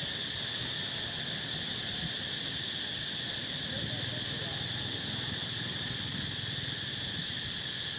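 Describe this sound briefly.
Steady insect chorus, a continuous high-pitched drone that holds unchanged throughout.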